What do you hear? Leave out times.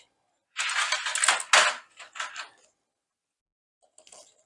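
Motorcycle roller drive chain rattling and clinking as it is handled and fed onto the rear sprocket.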